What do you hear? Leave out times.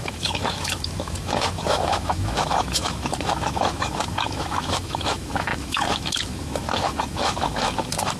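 Biting and chewing of large, crunchy red grapes: a quick, irregular run of crisp crunches and clicks as the firm grapes are bitten into and chewed.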